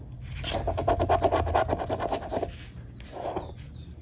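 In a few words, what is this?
scratch-off ticket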